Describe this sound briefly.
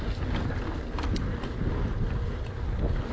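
Mountain bike ridden along a dirt trail: steady rumble of wind buffeting the action camera's microphone and of tyres rolling over sandy, rooty ground, with scattered clicks and rattles from the bike over bumps.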